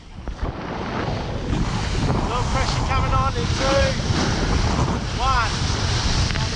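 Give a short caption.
Wind buffeting the microphone and water rushing along the hull of a TP52 racing yacht sailing fast through choppy sea, as a steady loud rush. A few brief voices come through now and then.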